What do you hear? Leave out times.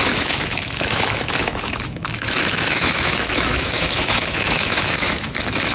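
Plastic bag crinkling and rustling as dried pieces are poured from it into glass jars, with small clicks and rattles of the pieces landing on glass.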